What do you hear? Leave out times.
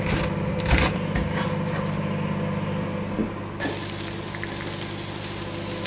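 A cleaver knocks a few times on a wooden chopping board as a red onion is sliced.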